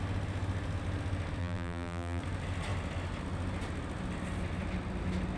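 Heavy haulage truck's diesel engine giving a low, steady drone as it pulls a multi-axle modular trailer with an oversized load at walking pace.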